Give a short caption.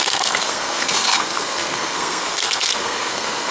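A brush dabbing and smoothing tissue paper onto a glass jar: a series of short, faint, scratchy rustles at irregular intervals.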